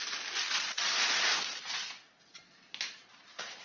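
A plastic bag of clothes crinkling and rustling as it is handled and pressed into a suitcase, for about two seconds, then a few soft taps and rustles.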